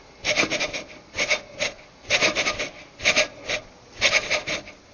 Parazit sounds from steam tubes, Bubeneč
This sound Ive recorded in a machine-hall, further from the steam engine. There was a steam escaping from tubes...